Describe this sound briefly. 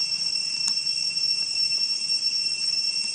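Loud, steady insect chorus in forest.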